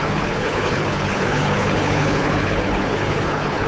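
Steady background ambience: an even hiss with a low, constant hum underneath, with no distinct events.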